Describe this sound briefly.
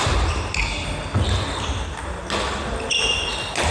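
Badminton singles rally: three sharp cracks of rackets striking the shuttlecock, with short high squeaks of court shoes on the wooden gym floor and footfalls between.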